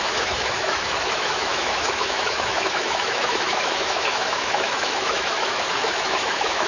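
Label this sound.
noise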